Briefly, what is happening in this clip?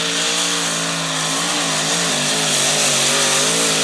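Turbocharged Chevrolet engine of a two-wheel-drive pulling truck running at full throttle under load as it drags a weight-transfer sled.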